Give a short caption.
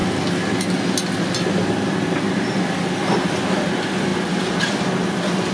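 Steady mechanical running of a melting furnace's blower and burner, a continuous drone with a low hum that shifts slightly in pitch.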